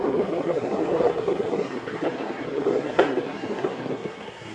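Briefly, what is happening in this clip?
Caterpillar 336 excavator's diesel engine and hydraulics working under load as the demolition grapple handles concrete slabs, the level rising and falling with the work.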